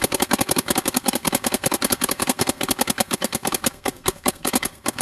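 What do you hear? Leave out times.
Planet Eclipse Etha 2 paintball marker firing on compressed air in long rapid strings of shots.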